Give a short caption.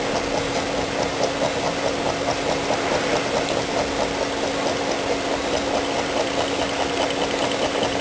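Small Stirling engine with a CD flywheel running steadily on a mug, its linkage making a fast, even mechanical clatter.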